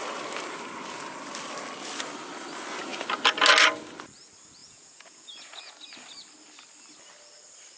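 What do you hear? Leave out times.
Goat head curry boiling hard in a large aluminium pot.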